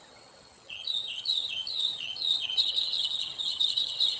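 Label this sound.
songbird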